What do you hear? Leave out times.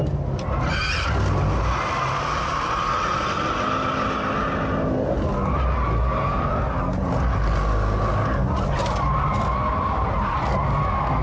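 Inside the cabin of a 400 hp Mitsubishi Lancer Evolution IX, its turbocharged four-cylinder engine revving up and down hard while the tyres squeal in several long stretches as the car slides through slalom turns on worn winter tyres.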